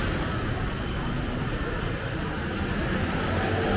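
Street traffic rumble from passing motorbikes and cars. A motorbike engine draws closer and gets louder near the end.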